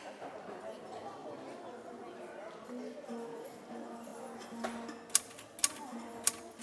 hjärta to hjärta, huge 2nd hand boutique
Linköping, Sweden